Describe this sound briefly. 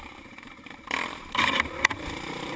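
Honda CRF450X single-cylinder four-stroke dirt bike engine running under way, revs rising and falling with the throttle. Now and then a sharp knock or clatter as the bike hits ruts and roots.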